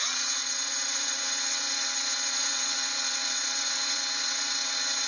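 Small Houselux cordless electric screwdriver running, spinning a tiny keyless chuck with a 0.9 mm drill bit as it drills into a block of wood. It is switched on a moment in and holds a steady, high whine.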